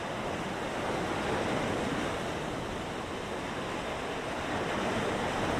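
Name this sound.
ocean waves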